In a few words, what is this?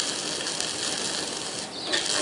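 electric arc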